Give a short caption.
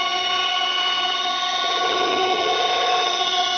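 A loud sustained drone of several steady tones held together, the strongest a mid-high tone, with lower tones slowly wavering beneath.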